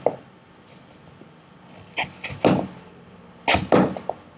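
A D2-steel cKc 1.0 fixed-blade knife cutting through thick pomelo rind in short, sudden strokes: one just after the start, three a little past two seconds in, and a few more around four seconds.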